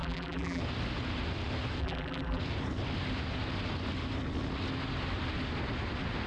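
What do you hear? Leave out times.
Heavy wind rushing over the microphone at road speed over the KTM Duke 390's single-cylinder engine, as the bike slows from about 110 to 50 km/h.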